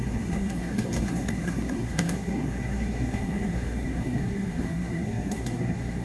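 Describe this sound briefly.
Computer keyboard typing.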